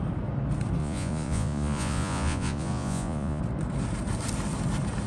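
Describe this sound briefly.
A printed paper instruction sheet rustling and crinkling as it is held and shifted between two hands. A steady low hum lies underneath.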